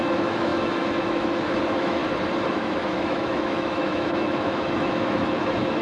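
Diesel locomotive engine idling steadily, a constant hum with a couple of steady tones over a dense mechanical noise.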